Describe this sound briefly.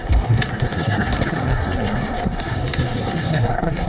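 Underwater reef ambience.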